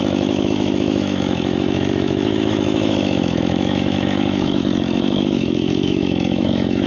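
Two-stroke chainsaw engine running steadily, its pitch dipping slightly a few times.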